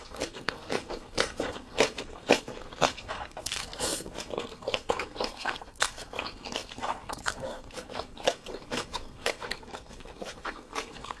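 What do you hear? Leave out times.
Close-miked mouth sounds of a person eating a mouthful of sauced instant noodles.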